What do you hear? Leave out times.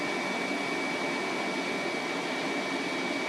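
Epilog laser cutter running as it cuts basswood.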